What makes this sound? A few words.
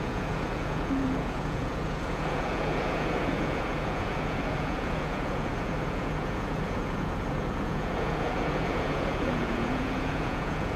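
traffic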